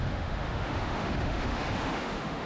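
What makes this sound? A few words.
surf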